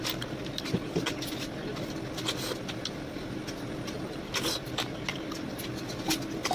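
Close-up eating sounds of a person eating rice and snail curry by hand: irregular sharp mouth clicks and smacks while chewing, about eight in all, over a low steady hum.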